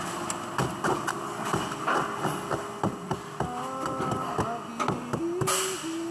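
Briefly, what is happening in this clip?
Factory floor noise.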